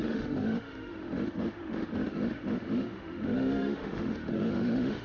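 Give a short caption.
Dirt bike engine ridden hard, its pitch rising and falling over and over as the throttle is opened and closed.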